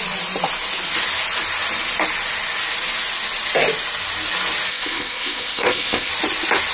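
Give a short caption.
Wooden spatula stirring boiled potato chunks into onion-tomato masala in a pan, over a steady frying sizzle.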